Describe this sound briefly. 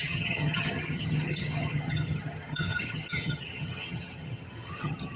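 Steel spoon stirring salt into a glass of water, clinking faintly against the glass.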